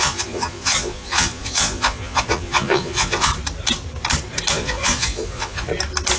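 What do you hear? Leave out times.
1965 Fender Mustang's pickup slide switches being flicked back and forth over and over, a quick, irregular run of sharp clicks. The switches are being worked to spread freshly sprayed contact cleaner through them, because they have not been switching properly.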